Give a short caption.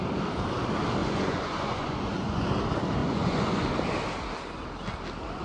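Gulf surf washing in and out on the beach, swelling and fading, with wind buffeting the phone's microphone.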